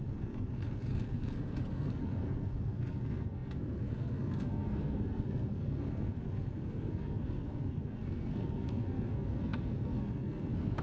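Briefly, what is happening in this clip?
Steady deep rumble inside the cabin of a Boeing 777-300ER taking off: its GE90 engines at takeoff power and the roll down the runway, carrying on into the climb, with a faint steady whine above it.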